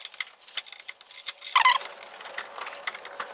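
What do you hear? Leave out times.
A wrench and hands working on the steel brake line fittings at a brake proportioning valve: scattered metal clicks, taps and rubbing.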